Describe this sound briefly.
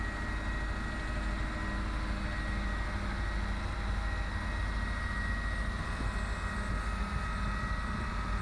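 MAN 4x4 truck's diesel engine running steadily and driving the HIAB crane's hydraulics while the crane and rotating grab are worked and folded away.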